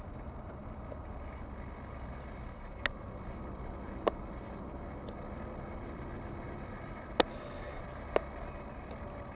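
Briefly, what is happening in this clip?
Road and engine noise inside a moving car's cabin: a steady low rumble.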